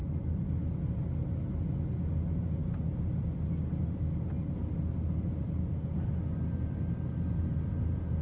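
Steady cabin noise aboard a Boeing 737-900 climbing out: the low roar of its CFM56 turbofans and airflow heard from a window seat over the wing, with a faint steady whine. A second, higher faint tone comes in about six seconds in.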